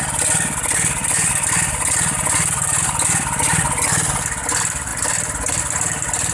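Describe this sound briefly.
Small engine-driven pump running steadily, with an even rapid pulse.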